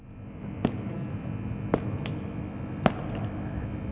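A cricket chirping in short, evenly spaced trills, about two a second, with a sharp click roughly once a second. The sound fades in at the start.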